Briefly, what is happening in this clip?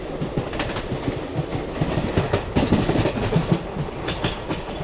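Moving passenger train heard from on board: a steady running rumble with wheels clattering over rail joints, and several louder clacks at irregular intervals.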